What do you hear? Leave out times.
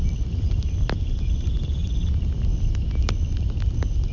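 Campfire crackling: scattered sharp pops and snaps over a steady low rumble, with faint high chirps behind.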